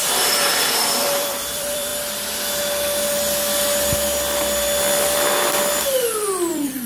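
A 300-watt Notale handheld UV mite vacuum cleaner runs steadily with a high motor whine as it is worked over a shaggy faux-fur rug. About six seconds in it is switched off, and the whine falls in pitch as the motor winds down.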